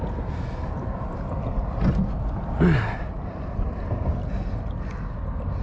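Wind rumbling on the microphone and water lapping against a small boat, with a short sound that falls in pitch about halfway through.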